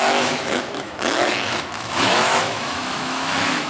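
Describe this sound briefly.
School-bus-bodied monster truck's engine revving hard in repeated surges, its pitch climbing and falling again and again.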